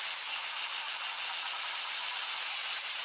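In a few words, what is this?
angle grinder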